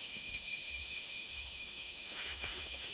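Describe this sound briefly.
Night chorus of crickets and other insects: steady high-pitched trilling.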